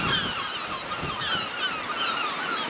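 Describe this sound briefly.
Many birds at a nesting colony calling together, with short, falling calls overlapping continuously.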